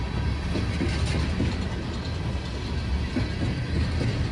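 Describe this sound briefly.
Freight train of tank cars rolling past close by: a continuous low rumble with the wheels clattering over the rail joints.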